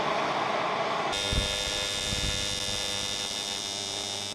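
A handheld gas torch flame hisses as it preheats a thick aluminum plate. About a second in, this gives way to an AC TIG welding arc buzzing steadily on the aluminum, which cuts off suddenly near the end.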